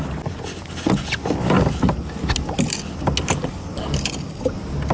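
Irregular clicks, taps and knocks of gear on a fishing kayak, over a low steady rumble.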